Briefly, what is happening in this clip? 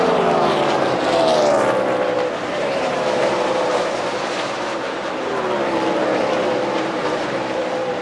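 NASCAR stock cars at racing speed, their V8 engines passing one after another, each dropping in pitch as it goes by.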